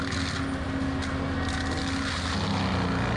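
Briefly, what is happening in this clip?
Diesel land-clearing machinery running steadily at high throttle. Rising whines recur through it, along with stretches of grinding, shredding noise that come and go.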